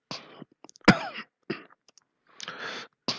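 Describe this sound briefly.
Computer keyboard typing: a run of irregular keystrokes.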